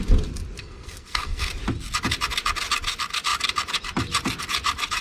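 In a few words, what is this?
point file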